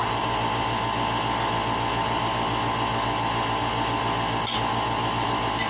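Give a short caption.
Steady mechanical hum of a running appliance motor, made of many steady tones, with a few short clicks from dishes and a plastic water bottle being handled.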